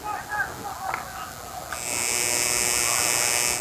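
A steady, high buzz made of many even tones starts about halfway through and cuts off near the end. Before it there are only faint, scattered distant sounds.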